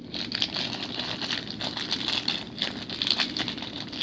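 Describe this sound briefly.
Crinkling and rustling full of small clicks as hands handle packaging and small plastic model parts.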